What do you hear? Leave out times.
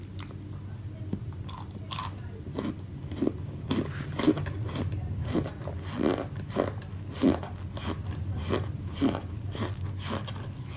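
Someone chewing chunks of hard-packed starch.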